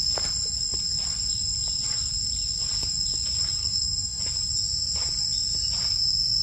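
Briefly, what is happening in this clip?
Steady high-pitched drone of an insect chorus, two tones held without a break, over footsteps on a sandy path at a walking pace and a low rumble.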